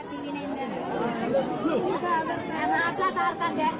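Several people in a close crowd talking at once, their overlapping voices making an unbroken chatter.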